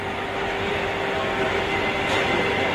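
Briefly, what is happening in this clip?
Factory-floor machinery running steadily with a constant hum, broken several times by short, loud bursts of hissing.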